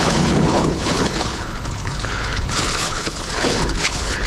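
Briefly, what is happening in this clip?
Plastic rubbish bags crinkling and rustling as hands rummage through them and pull one open inside a large plastic bin, a dense crackling with many small crackles.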